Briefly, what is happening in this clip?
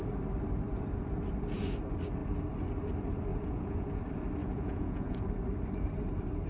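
Steady low rumble inside the passenger cabin of a Boeing 737 rolling along the runway after touchdown: engine noise and wheel rumble together.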